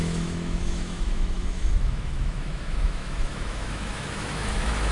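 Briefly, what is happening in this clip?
Road traffic: motor vehicle engines rumbling.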